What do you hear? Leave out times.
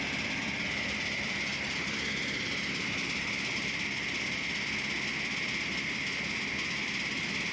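Groundnut thresher running steadily and loudly, a constant mechanical drone with a shrill band running through it, as threshed peanut pods spill from its outlet chute into a tub.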